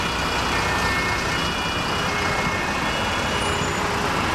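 Convoy of fire trucks driving slowly past, their diesel engines running with a steady rumble.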